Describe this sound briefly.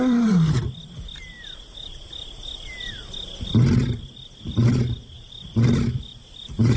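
Male lion roaring: two long moaning calls.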